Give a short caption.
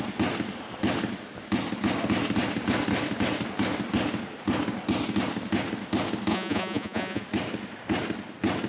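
Fireworks display.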